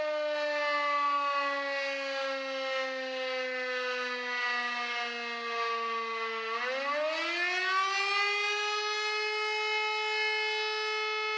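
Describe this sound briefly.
Modified WW2 Elektror L1/F2 combination electric motor siren: its wail sinks slowly as the rotor coasts down.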